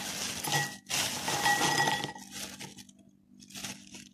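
Hard, crunchy fried snack sticks and wheels pouring from a plastic bag into a ceramic bowl, rattling and clinking against the bowl in two dense bursts, then only a few pieces trickling down.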